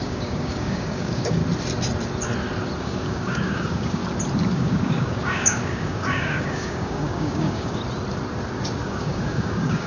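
A crow cawing twice in quick succession, about five and a half seconds in, faint and outdoors. A few short, high chirps of small birds are scattered through.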